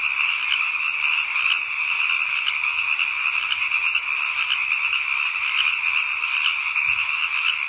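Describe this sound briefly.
A steady, dense chorus of frogs calling without a break, a night-time ambience.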